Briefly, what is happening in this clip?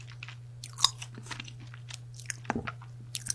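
Close-miked chewing of chocolate brownie, with scattered crisp crackles and small mouth clicks over a steady low hum.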